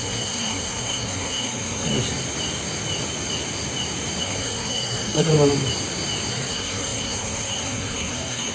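Night chorus of insects: a cricket chirping steadily about three times a second over a steady high-pitched insect drone. Three brief low murmurs, like a human voice, break in about a third of the way in, halfway and near the end, the middle one the loudest.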